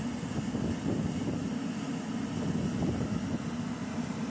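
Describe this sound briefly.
MÁV-START passenger coaches rolling past on the rails.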